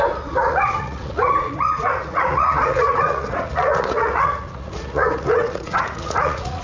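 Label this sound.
dog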